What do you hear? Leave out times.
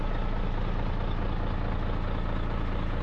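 Truck diesel engine idling steadily, with a deep, even rumble.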